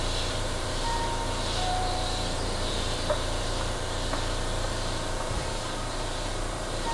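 Keihan electric train standing at an underground platform with its onboard equipment running, echoing off the station walls. It makes a steady low hum with a hiss above it that swells and fades.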